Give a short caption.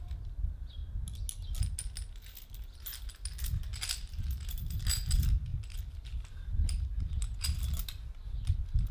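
Steel chain links clinking and rattling irregularly as the chain on a homemade stone kettlebell is handled and lengthened, over a steady low rumble.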